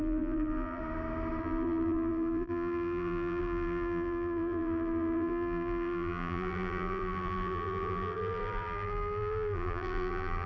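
Sport motorcycle engine running at high revs, its pitch climbing slowly as it pulls through a long corner onto a straight, with a brief dip about nine and a half seconds in. Wind noise rushes underneath.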